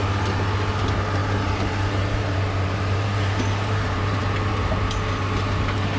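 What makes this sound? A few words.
engine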